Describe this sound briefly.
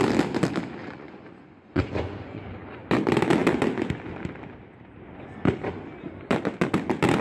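Fireworks display.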